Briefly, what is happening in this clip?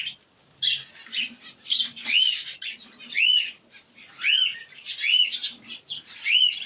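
Caged zebra and Bengalese finches calling.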